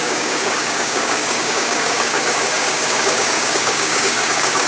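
Magic Chef 2.1 cu ft portable washer in its spin cycle, the drum speeding up: a steady rushing noise of motor and spinning tub, still heavy with water, growing slightly louder in the first couple of seconds.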